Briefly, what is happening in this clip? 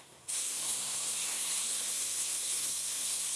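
Compressed-air gravity-feed paint spray gun hissing steadily as it atomizes paint onto a car body, with several short breaks where the trigger is let off between passes.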